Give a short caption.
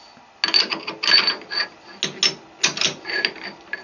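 Aluminium bar being set into a lathe chuck.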